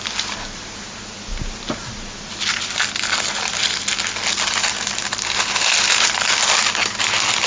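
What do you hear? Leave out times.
Tissue paper crinkling and rustling as a small wrapped item is unfolded by hand.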